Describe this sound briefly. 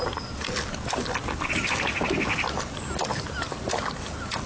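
Goat drinking from a bucket of water: irregular slurps and sips.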